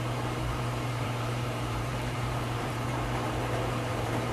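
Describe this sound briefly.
Electrolux LFE10 front-load washing machine filling with water for its final rinse: a steady low hum with water running in, at an even level throughout.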